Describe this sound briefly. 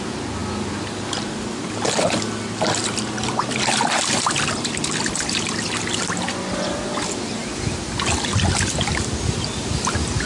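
Dog wading in shallow water in a plastic kiddie pool, its paws splashing and sloshing the water in short, irregular bursts.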